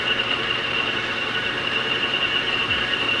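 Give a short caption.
Engine lathe running steadily with a constant high whine, while a Scotch-Brite pad is held against the spinning prop shaft to polish it.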